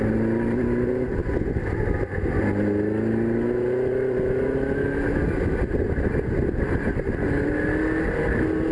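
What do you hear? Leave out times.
TVR-built 4.5-litre AJP V8 of a TVR Tuscan Challenge race car, heard from its open cockpit at speed. The engine rises in pitch on each pull and drops suddenly several times. Heavy wind and road noise run underneath throughout.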